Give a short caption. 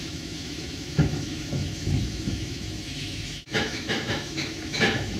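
A Bengal cat running and bouncing on a tile floor.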